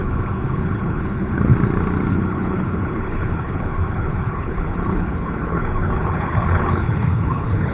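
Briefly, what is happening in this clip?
Riding noise from a Yamaha Mio i 125 scooter cruising in traffic: its engine running steadily under wind and road rumble.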